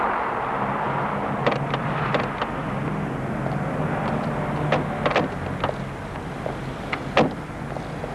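Car engine running low and steady as the car pulls up and stands, with car doors clicking open and knocking shut: several short clicks from about two seconds in and a sharper knock near the end.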